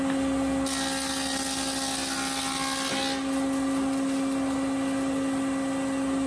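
General thickness planer running with a steady motor hum. About half a second in, the infeed roller pulls a board under the cutterhead and the knives plane it for about two and a half seconds, a loud rush of cutting noise, before the machine runs on without a board.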